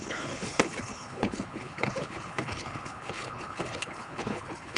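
Sparse, irregular light clicks and taps of a hand tool tightening an 8 mm screw into the plastic heater box housing.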